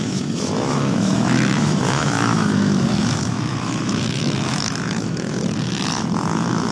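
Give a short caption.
Motocross dirt bike engines running hard as the bikes race around the dirt track, the engine pitch rising and falling as the riders rev and shift.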